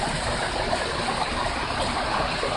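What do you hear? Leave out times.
Small creek waterfall running in thin cascades over stepped bedrock ledges: a steady rush and trickle of falling water.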